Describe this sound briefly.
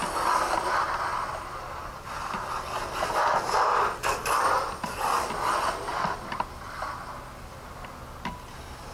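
HSP 94123 electric RC rally car with a brushless motor and metal gears, running on a concrete driveway.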